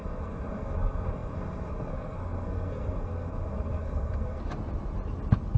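Steady low road and engine rumble heard from inside a moving vehicle, then near the end a couple of short thuds and one loud bang as a truck on the road ahead crashes.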